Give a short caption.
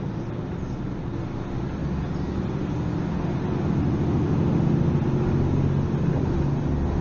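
A MAN NG 363 Lion's City GL articulated city bus under way, heard from inside the passenger cabin: its six-cylinder diesel engine and drivetrain run over tyre and road noise.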